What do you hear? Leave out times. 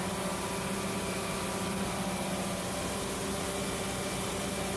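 Steady engine-room drone of an EMD 645 two-stroke diesel generator set running on line at light load.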